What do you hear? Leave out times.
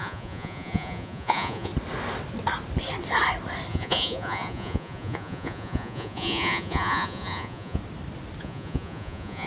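A young boy whispering in short breathy phrases, with pauses between them.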